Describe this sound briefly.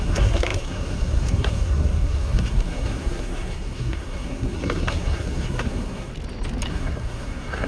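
Mountain bike riding rocky singletrack: wind buffeting the camera microphone and tyres rolling over dirt and rock, with the bike rattling and giving sharp knocks at irregular moments as it hits rocks.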